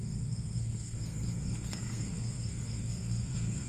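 Steady, evenly pulsing high-pitched insect chirring over a low hum, with one faint tap about two seconds in.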